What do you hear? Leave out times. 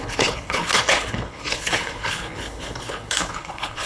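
A small cardboard box and its plastic packaging being opened and handled by hand.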